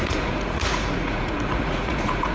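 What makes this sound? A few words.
track light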